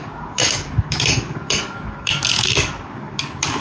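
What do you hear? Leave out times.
Two spinning Beyblade tops clashing in a cardboard stadium.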